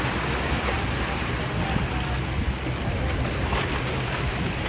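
Motorboat cruising past with a steady low rumble and the rush of water from its wake, mixed with wind buffeting the microphone.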